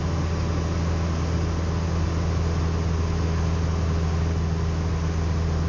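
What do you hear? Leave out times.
Cessna 172M's four-cylinder Lycoming O-320 engine and propeller droning steadily in cruise flight, heard inside the cockpit: a constant low hum that holds one pitch throughout.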